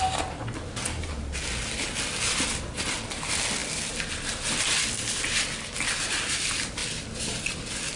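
Chewing a mouthful of Big Mac: soft, irregular wet mouth sounds, with a paper napkin rustling against the mouth partway through.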